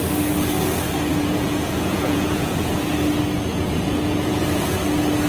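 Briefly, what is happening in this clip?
CNC router at work carving letters into a board: spindle cutting with dust extraction running, a steady machine noise with a hum that, later on, comes and goes in short stretches.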